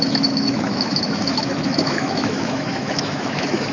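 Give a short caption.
Spinning reel clicking irregularly as it is cranked while a hooked crucian carp is played in, over a steady high-pitched tone.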